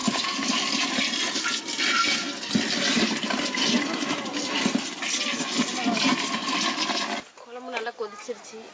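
Live crabs moving about in a wet metal basin: a loud rough scratching and splashing noise full of small clicks, which starts suddenly and cuts off about a second and a half before the end.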